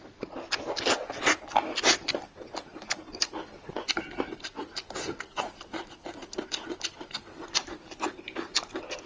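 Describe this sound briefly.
Close-miked eating sounds: people chewing and crunching food, a dense run of irregular crisp crunches and bites.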